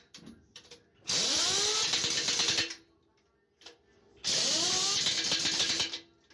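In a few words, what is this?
impact wrench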